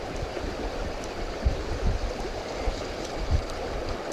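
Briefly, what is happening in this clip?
A shallow river running over stones, a steady rushing of water, with a few faint taps now and then.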